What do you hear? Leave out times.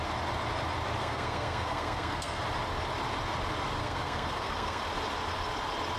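JR Shikoku N2000 series diesel railcars pulling out under power, their diesel engines running loudly and steadily as the cars roll past along the platform.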